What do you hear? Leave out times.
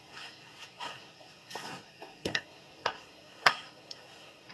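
Soft rustling of raw vegetable slices being shifted by hand in a glass baking dish.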